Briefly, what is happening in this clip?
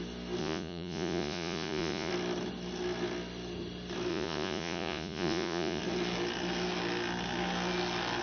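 Electric bench grinder running steadily while a steel lathe tool bit is ground against its wheel.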